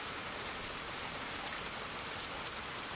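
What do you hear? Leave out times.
Steady rain of a thunderstorm.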